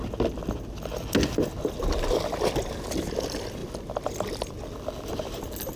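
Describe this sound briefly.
Splashing water from a hooked wels catfish thrashing at the surface beside a kayak.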